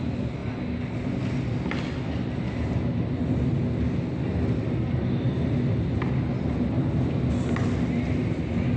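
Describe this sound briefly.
Steady low rumble with a constant low hum underneath, and a few faint clicks.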